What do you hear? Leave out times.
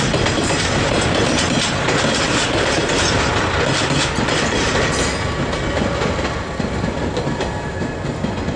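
KiRo 185 series diesel railcars rolling past, with repeated clacking of the wheels over rail joints under a steady running noise.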